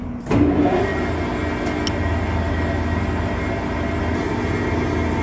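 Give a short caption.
Hafco TM-26120G centre lathe running, its motor and gearbox humming steadily as it turns a heavy cylinder barrel.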